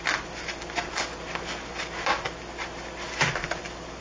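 Handling sounds of fingers tying and tightening knots in thin thread around a wool puff silencer on a bowstring: a few sharp clicks about a second apart, with softer rustles between.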